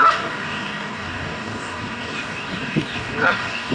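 Canada goose honking twice: one short honk right at the start and another about three and a half seconds in, with faint high chirps between.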